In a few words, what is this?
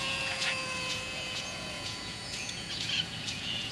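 RC airplane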